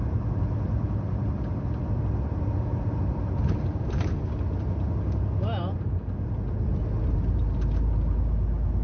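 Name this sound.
truck engine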